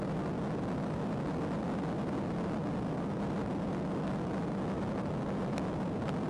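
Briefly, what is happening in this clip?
Steady, loud rush of wind, tyre and engine noise from a patrol car running at about 125 to 137 mph.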